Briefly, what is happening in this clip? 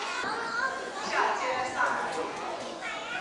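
Many children's voices chattering and calling out at once in a large hall.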